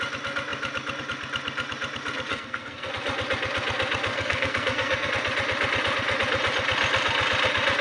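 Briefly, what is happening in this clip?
Two-wheel hand tractor's single-cylinder diesel engine running steadily with an even, fast chugging beat while it ploughs wet paddy soil.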